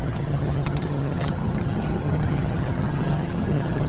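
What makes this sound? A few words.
engine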